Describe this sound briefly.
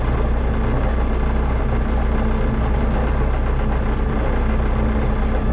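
Diamond DA-20's piston engine and propeller running steadily as the light aircraft rolls along the runway after landing, heard from the cockpit as a loud, even drone.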